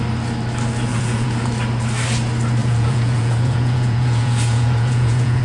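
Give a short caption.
A steady low hum.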